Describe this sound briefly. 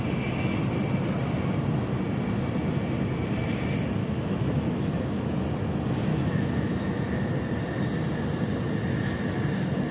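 Steady rushing cabin noise of a Nozomi Shinkansen bullet train running at high speed, heard from inside the passenger car, with faint high whines coming and going.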